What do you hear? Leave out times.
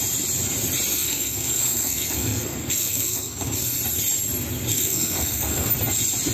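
Container freight train of flat wagons rolling past at close range: a steady rumble of steel wheels on the rails, with irregular clacks as the wheels pass over rail joints and a steady high-pitched hiss over the top.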